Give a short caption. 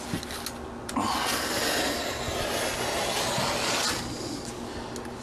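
Foil-faced insulation and loose duct tape at the back of an RV absorption refrigerator rustling and tearing as they are pulled back and cut with a razor blade.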